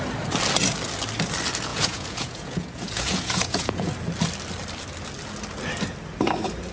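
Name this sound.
cloth rubbing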